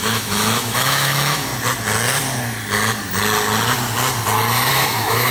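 Off-road vehicle's engine revving in repeated surges, its pitch rising and falling every second or so.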